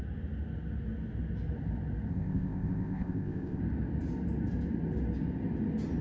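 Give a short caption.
Electric limited-express train pulling out of a station and gathering speed, heard from inside the carriage: a steady rumble of wheels and running gear that grows louder, with a faint rising whine as it accelerates.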